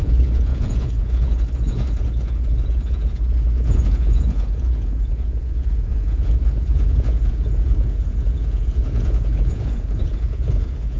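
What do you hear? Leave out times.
Steady low rumble of a vehicle in motion, its engine and running noise heard from inside.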